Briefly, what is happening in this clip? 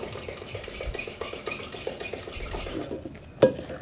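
Wire whisk beating a white creamy mixture in a glass bowl.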